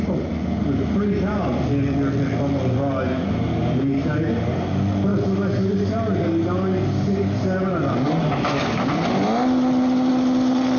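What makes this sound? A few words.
race car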